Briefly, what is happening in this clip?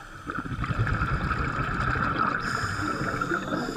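Underwater recording of a scuba diver's regulator breathing.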